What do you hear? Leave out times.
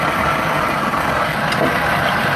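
A few light clinks as coffee beans are tipped into the hopper.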